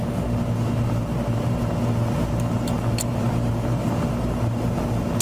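Steady, loud machinery hum with a strong low electrical buzz, with a few light clicks near the middle.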